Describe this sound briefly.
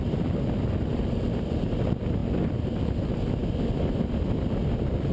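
Wind rushing and buffeting over the microphone at highway speed, with a Kawasaki Ninja ZX-6R's inline-four engine running at a steady cruise underneath. The sound is a dense, even low rush with no changes.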